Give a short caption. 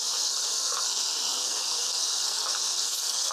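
Hawfinch husking sunflower seeds on a feeder tray: scattered sharp clicks and taps of its heavy beak cracking seeds and pecking at the shells, over a steady high hiss.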